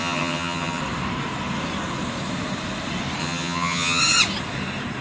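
FPV quadcopter's motors whining in flight over a steady background noise; about three and a half seconds in, the whine climbs sharply in pitch and then cuts off abruptly.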